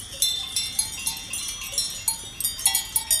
Chem. de la Plaine, Chamonix-Mont-Blanc, France - Chamonix
Chamonix
Ambiance de montagne - panure